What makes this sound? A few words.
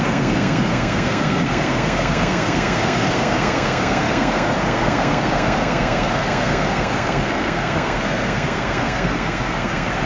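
ocean surf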